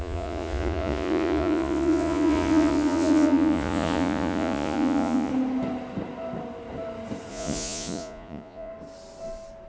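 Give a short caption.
Japanese level-crossing alarm bell ringing steadily while a Seibu 4000 series electric train passes through the crossing. The train's motor whine falls in pitch as it goes by, and its wheels clack over the rail joints.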